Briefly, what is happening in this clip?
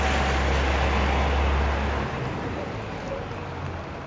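City street traffic in the rain: a steady wash of tyres hissing on wet pavement and engines running.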